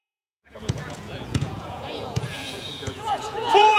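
Silent for the first moment, then outdoor pitch sound: a few sharp thuds of a football being kicked about a second in, and again, followed by players shouting to each other near the end.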